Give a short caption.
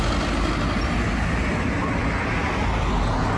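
Diesel engines of a small crawler dozer and a CAT 313C hydraulic excavator running under load as the dozer pushes soil and the excavator digs.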